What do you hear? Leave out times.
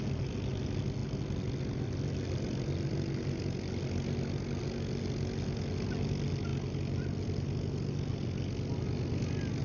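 Spitfire piston engines running steadily at low power as the fighters taxi past, one after another, propellers turning.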